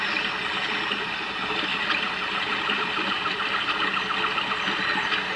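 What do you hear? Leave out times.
Sound Oasis BST-80 sleep sound machine playing one of its recorded sleep sounds through its small speaker.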